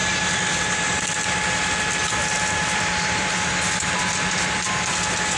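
Steady hum of an airliner cabin's air system, with a faint steady high whine running through it and a few small clicks and knocks.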